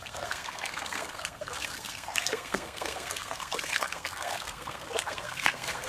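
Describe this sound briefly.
Footsteps wading through shallow floodwater and wet grass, with irregular splashing and sloshing at each step.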